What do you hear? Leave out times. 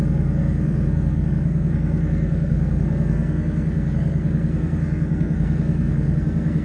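2024 Ford Mustang GT's 5.0-litre Coyote V8 idling steadily, with no revving.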